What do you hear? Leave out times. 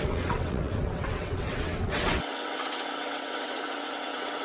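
A small paint roller rubbing back and forth over a concrete countertop as a coat of sealer is rolled on, in repeated soft strokes.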